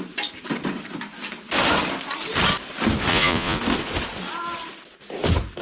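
Irregular rustling and knocking of camp gear being handled while a winter shelter is set up, with a dull thud about two-thirds of the way through.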